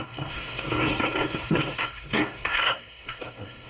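Dishes and utensils clattering in a plastic dish rack: a series of irregular clinks and knocks, over a steady faint sizzle from the frying pan.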